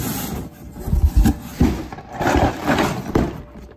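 Corrugated cardboard shipping box being opened by hand: flaps scraping and rustling, with a few knocks as a boxed set is lifted out. The loudest is a sharp knock near the end.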